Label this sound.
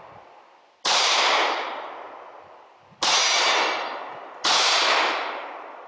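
gunshot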